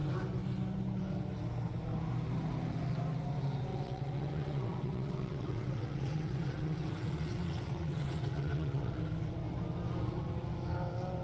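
Engines of small pickup trucks racing in a mini truck race, a loud steady drone of several motors. Near the end one engine's pitch climbs and falls as it revs.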